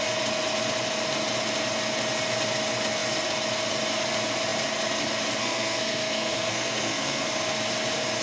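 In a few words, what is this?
lathe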